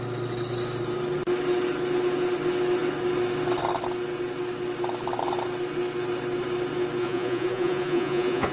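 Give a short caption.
Bench drill press running, its bit drilling through a broken-off bolt in a thermostat housing.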